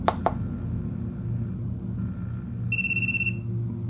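CGSULIT TPMS80 handheld TPMS tool: two quick clicks of its trigger button, then about three seconds in a rapid string of high-pitched beeps lasting about half a second as it reads the left front tyre pressure sensor, signalling a successful sensor read.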